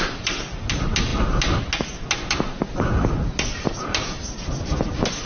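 Chalk writing on a blackboard: faint, irregular taps and short scratches of the chalk, about three a second.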